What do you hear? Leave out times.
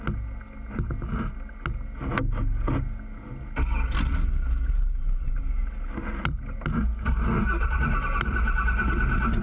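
5.7-litre V8 engine driving a radial surface-drive paddle wheel on a boat.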